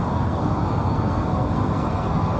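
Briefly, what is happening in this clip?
Steady road traffic on a busy city street, with vehicle engines and tyres making a constant low rumble.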